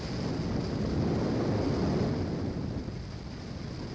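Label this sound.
wind noise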